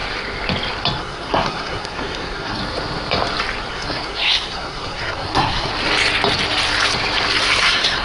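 Lamb pieces sizzling as they fry in hot ghee in a wok, with a spatula stirring them and scraping and clacking against the pan a few times.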